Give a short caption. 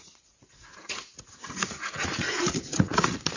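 Cardboard shipping box and paper insert rustling and scraping as they are handled and turned over on carpet. The rustling stops abruptly.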